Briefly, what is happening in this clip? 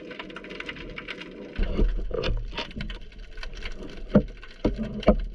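Muffled underwater noise through an action camera's waterproof housing: a deep rumble of moving water with frequent sharp clicks and knocks as the speargun, shaft line and housing knock about.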